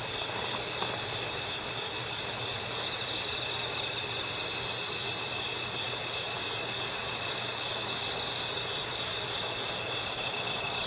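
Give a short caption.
Crickets (Gryllidae) singing continuously at night, a steady high-pitched trilling at several pitches at once.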